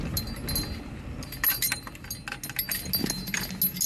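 Small metal pieces jingling and clinking, like keys on a ring swinging, in short irregular clicks. Underneath is the low steady hum of the Jeep Grand Cherokee driving, heard from inside the cabin.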